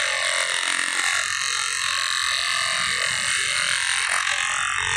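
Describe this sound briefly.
Handheld percussion massage gun running, its head hammering rapidly against a leg in a continuous rattling buzz.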